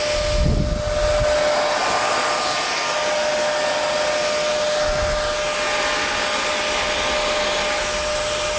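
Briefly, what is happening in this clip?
Parlux 3500 hair dryer running steadily: a constant rush of air with a steady motor whine.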